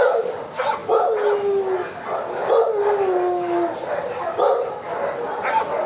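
Many dogs barking in a kennel room, with two long howls, each a held note that falls slightly in pitch, about half a second in and again near the middle.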